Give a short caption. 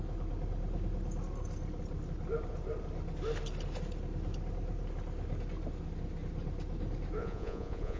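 Small motorboat's engine running steadily at cruising speed, a constant low drone, with a few brief faint rattles.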